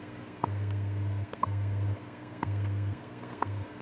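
WWV time-signal broadcast received on a shortwave radio: a short tick once a second, and starting on each tick a low hum from the station's 100 Hz time code, some pulses short and some long, over steady radio hiss.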